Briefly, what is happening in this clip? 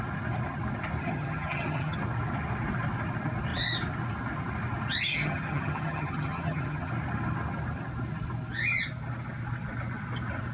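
Steady low hum of room noise.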